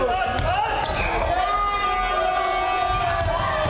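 Basketball being dribbled on a hardwood court floor during play, with voices and a steady held tone behind.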